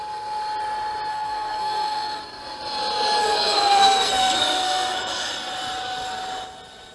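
Radio-controlled BAE Hawk model jet making a close flypast: a steady whine with a rushing whoosh that swells as it goes by about three and a half seconds in, the pitch dropping slightly as it passes, then fading away.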